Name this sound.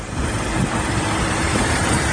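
car horn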